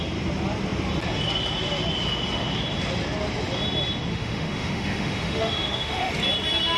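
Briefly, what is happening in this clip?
Busy city street traffic noise.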